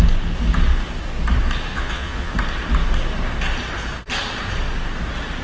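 Table tennis rally: the ball clicking off the paddles and the table in a quick, uneven rhythm, with low thuds under it.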